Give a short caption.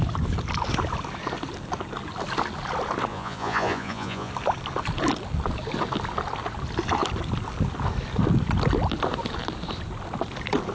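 Double-bladed kayak paddle stroking through river water beside an inflatable paddleboard, with repeated irregular splashes and drips as the blades dip and lift.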